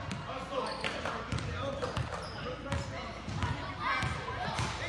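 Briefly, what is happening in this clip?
Basketball being dribbled and bouncing on a hardwood court in a large gym, among players' footsteps and voices calling out.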